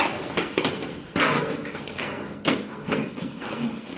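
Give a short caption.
Irregular light taps and thumps of hollow plastic ball-pit balls bouncing and knocking about.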